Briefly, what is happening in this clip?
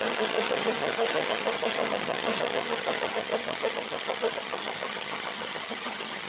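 Narrow-gauge steam locomotive chuffing past with its train.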